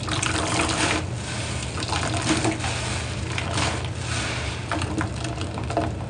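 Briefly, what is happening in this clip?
Soap-soaked kitchen sponges squeezed and wrung by gloved hands in a stainless steel sink of sudsy water: wet squelching, with water splashing and dripping back into the sink in irregular bursts. A steady low hum runs underneath.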